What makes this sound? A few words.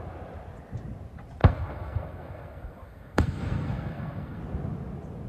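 fireworks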